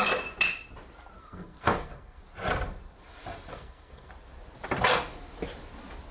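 Knocks and clatters, several in quick succession at the start with a short metallic ring, then single louder knocks about one and a half, two and a half and four and a half seconds in.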